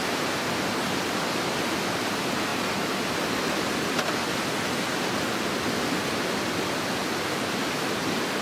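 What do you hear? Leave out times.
Whitewater rapids rushing: a loud, steady, even noise of fast-moving water.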